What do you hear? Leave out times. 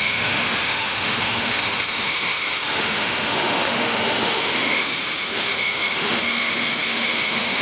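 Automatic gas-shielded wire welding arc (LoneStar bug-and-band orbital welder on an EWM Phoenix 522 RC coldArc power source) running on a thick-walled steel pipe joint, a steady crackling hiss.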